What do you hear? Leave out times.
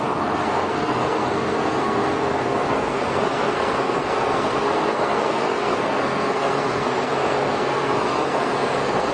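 Inside-cabin running sound of a Suzuki Every kei van with Auto Gear Shift and its 660 cc three-cylinder engine, cruising at steady highway speed. The engine drones with several steady tones over constant tyre and road noise.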